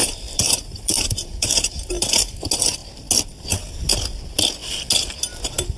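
Clay bricks being set by hand into stone dust: an irregular run of sharp clinks, about two a second, of brick against brick, with gravelly scraping between.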